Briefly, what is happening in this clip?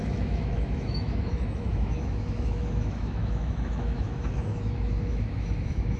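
Steady low rumble of road traffic in the open air, with no single event standing out.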